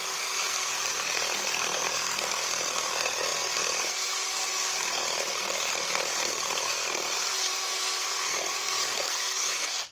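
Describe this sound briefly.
Jigsaw with a thick blade cutting a timber rafter.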